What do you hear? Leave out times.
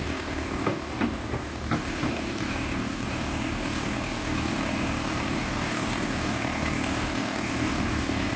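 An old truck's engine running at low speed on a rough dirt track, with the body rattling and knocking over bumps.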